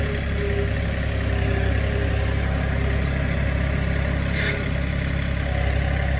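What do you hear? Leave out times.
John Deere 3032E compact tractor's three-cylinder diesel engine running steadily as it drives with the loader grapple.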